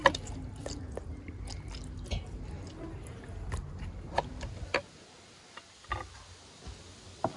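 Knife cleaning a raw rainbow trout: scattered small wet crunches and clicks, over a low rumble that drops away about five seconds in.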